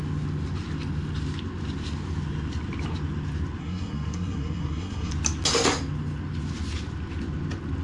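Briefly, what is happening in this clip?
A steady low hum runs throughout, under scattered short clicks and knocks of hand tools on toilet fittings.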